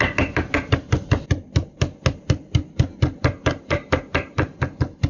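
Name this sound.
knife chopping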